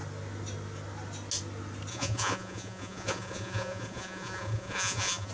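Light clinks and taps of small hard objects as the boiler of a Meccano steam engine is filled through its filler neck: a sharp clink about one and a half seconds in, a few more after it and a small cluster near the end. A steady low hum runs underneath.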